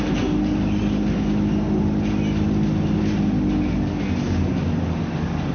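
ZiU-682 trolleybus running, with a steady electric hum and a few brief clicks and rattles.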